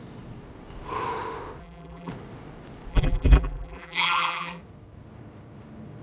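A crow cawing twice, two harsh calls about three seconds apart, with a quick cluster of sharp knocks between them.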